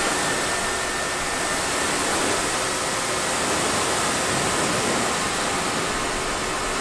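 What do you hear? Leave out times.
Pressure-washer jet spraying water onto a car body, rinsing off the foam, with a steady hiss.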